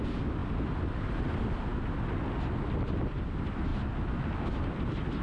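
Steady wind rushing over the microphone of a moving car's camera, with road and tyre noise from driving at speed underneath.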